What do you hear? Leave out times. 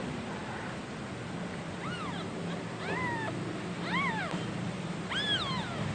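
A newborn kitten mewing repeatedly while it is held and spoon-fed milk.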